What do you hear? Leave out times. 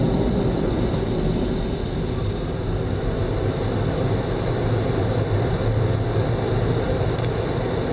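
Automatic tunnel car wash equipment running, heard from inside the car: a steady, loud rush and rumble of water spray and machinery.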